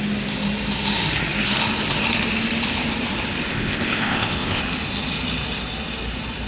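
Toy train's plastic wagons rolling along plastic track, a rattling clatter that swells for a few seconds as the cars pass close, with a few sharp clicks. A steady low hum runs underneath.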